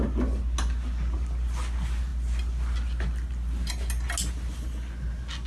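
A few light, sharp clicks and clatters from the grooming arm's noose and clamp being adjusted, over a steady low hum.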